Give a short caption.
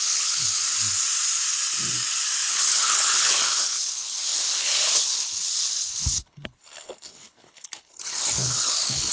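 Battery-powered Thomas & Friends toy engines running on plastic track: a steady high whirring hiss with scattered soft knocks.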